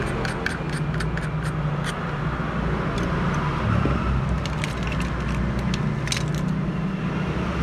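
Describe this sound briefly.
Low rumble of passing road traffic, swelling and fading, with small clicks and scrapes of handling at the bench.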